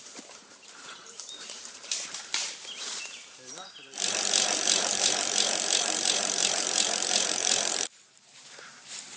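Bicycles riding past on a paved path: a steady hiss of tyres and drivetrain for about four seconds, cutting in abruptly about halfway through and cutting off just as abruptly near the end. Before it there are only faint, scattered sounds.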